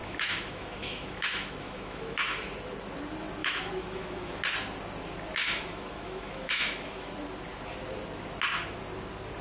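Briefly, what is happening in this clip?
Kitchen knife chopping vegetables on a cutting board.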